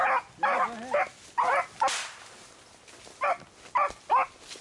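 Beagle hounds baying in short repeated barks, a rapid run of calls, a pause of about a second, then more calls: the cry of hounds running a rabbit's track.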